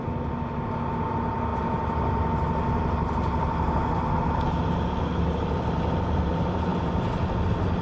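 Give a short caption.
Leyland Atlantean double-decker bus's rear-mounted Leyland 680 diesel engine running under way, heard from the back seat just ahead of the engine bay.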